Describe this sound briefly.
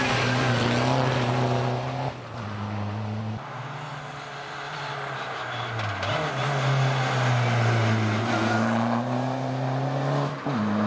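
Škoda Fabia RS rally car's 1.9 TDI turbodiesel engine driven hard past the microphone in several passes, climbing in pitch through each gear and dropping back at the shifts.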